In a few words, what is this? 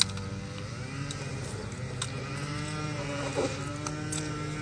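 drill rifle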